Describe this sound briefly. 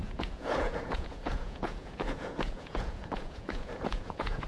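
A runner's footsteps on a packed dirt and gravel trail, landing in a steady, even rhythm.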